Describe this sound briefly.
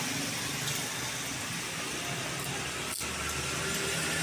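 Steady low hum of a motor vehicle engine running close by, with a few sharp clicks.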